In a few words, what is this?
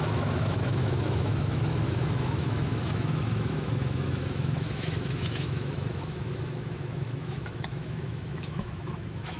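engine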